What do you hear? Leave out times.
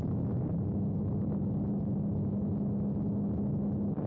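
DA100 twin-cylinder two-stroke gasoline engine of a giant-scale RC biplane running steadily at an even pitch, heard from on board the model.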